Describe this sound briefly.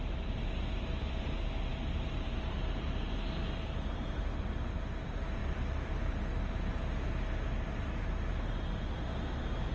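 Helicopter in flight heard from inside the cabin: a steady, loud low rumble of rotor and engine with a constant whine running over it.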